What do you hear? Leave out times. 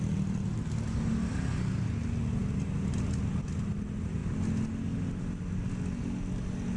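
Motorcycle and car traffic passing, with a steady, loud low engine rumble.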